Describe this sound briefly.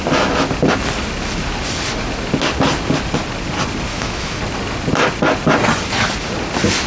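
Two felt-tip pens drawing on paper at once: a run of short, irregular pen strokes and taps.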